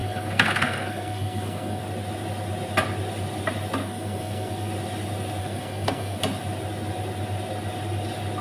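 Wooden spatula stirring and tossing instant noodles and vegetables in a frying pan, with a steady sizzle and a few sharp knocks of the spatula against the pan, over a constant low hum.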